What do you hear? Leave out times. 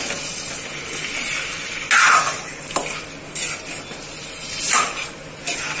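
Metal spoon stirring and scraping a wet vegetable mash in an iron kadhai, with a steady low sizzle of the simmering mix beneath.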